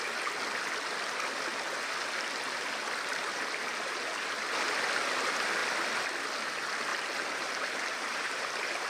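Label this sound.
river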